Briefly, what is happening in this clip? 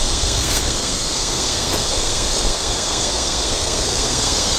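A steady, high-pitched insect chorus droning without a break in the summer woods.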